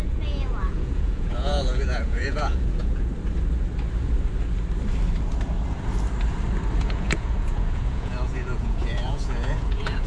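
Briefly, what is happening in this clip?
A 4x4 vehicle driving on a rough dirt track.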